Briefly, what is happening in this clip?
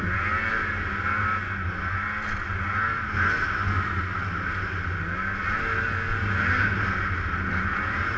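Snowmobile engine running under throttle while climbing through deep snow, its pitch wavering up and down as the throttle changes, heard from on the machine.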